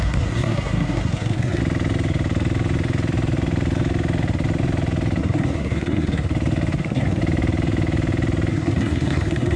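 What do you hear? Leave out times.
Dirt bike engine running under way on a trail.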